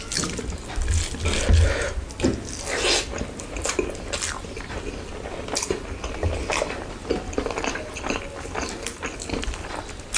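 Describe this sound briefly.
Close-up eating sounds: chewing with wet mouth clicks and smacks while a man eats spiced rice (bhuna khichuri) with his hand, fingers squishing and mixing the rice on the plate.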